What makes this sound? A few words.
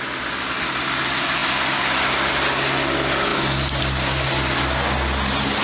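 car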